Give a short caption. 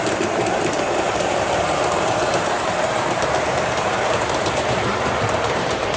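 Train running along the track: a steady rolling noise with light, irregular clicks as the wheels cross rail joints.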